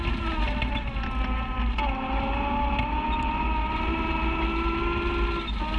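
Side-by-side UTV engine running under way on a dirt trail, with a steady low rumble from wind and tyres. Its pitch steps down about two seconds in, climbs slowly, then drops again near the end.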